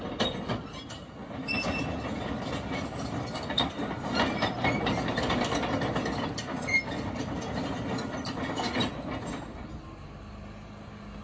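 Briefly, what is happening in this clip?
Cat D6T LGP crawler dozer manoeuvring on its steel tracks, its diesel engine running under load.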